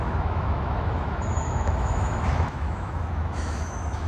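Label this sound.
background noise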